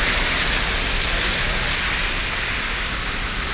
Yilan Station, Taiwan - Rainy Day
In the square in front of the station, Conversation between a taxi driver sound, Rainy Day, The traffic noise, Zoom H4n + Soundman OKM II